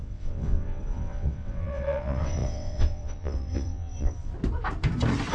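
Heritage steam train carriage as the train draws into the platform: a low rumble and knocks from the running gear, a brief pitched squeal about one and a half seconds in, then thin high squealing from the wheels and brakes. A loud hiss comes about four and a half seconds in.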